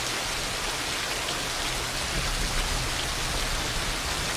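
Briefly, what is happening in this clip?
Heavy rain falling steadily, a dense even hiss of drops.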